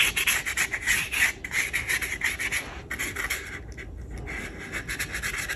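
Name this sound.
paintbrush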